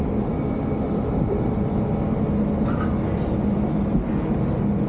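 Ferry engines running steadily: a continuous low rumble with a constant hum.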